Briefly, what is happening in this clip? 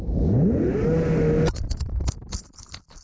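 FPV quadcopter's brushless motors whining, their pitch dipping and rising with the throttle.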